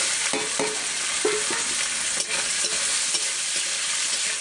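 Chopped onion sizzling in hot mustard oil and ghee in a metal karahi, a steady loud hiss, while a long steel spatula stirs it. The spatula scrapes and clicks against the pan several times in the first couple of seconds.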